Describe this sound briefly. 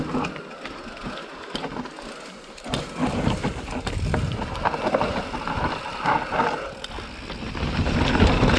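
Transition Sentinel full-suspension mountain bike riding down a dirt and root singletrack: tyres rolling and scrabbling over the ground, with steady rattles and knocks from the bike and wind buffeting the microphone.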